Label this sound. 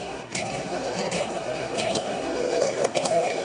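microwave oven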